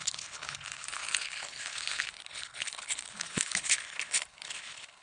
Sound effects > Natural elements and explosions
leavvves Recorded with zoom H2n, edited with RX
leaves, autumn, effect, forest